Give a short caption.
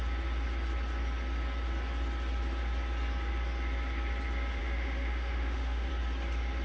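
Steady machinery drone: a deep, constant hum with several unchanging whining tones above it and a noise hiss, as of shop machinery running.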